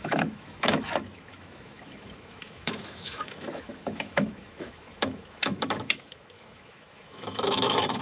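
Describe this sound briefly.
Irregular clicks and knocks of oars and metal riggers being handled and fitted on a folding rowing boat.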